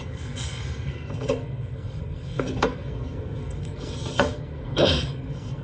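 Close-up eating sounds: chewing, with a few short clicks and smacks as fingers pick food from a bowl on a metal plate. The loudest comes about five seconds in. A steady low hum runs underneath.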